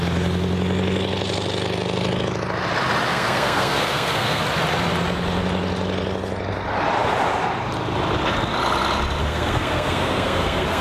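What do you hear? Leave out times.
Diesel engines of heavy trucks pulling away and driving past one after another.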